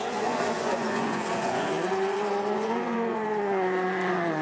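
Several autocross special touring cars racing on a dirt track, their engines revving hard and overlapping. The engine notes rise and fall with throttle and gear changes: a climb about two to three seconds in, and a dip near the end.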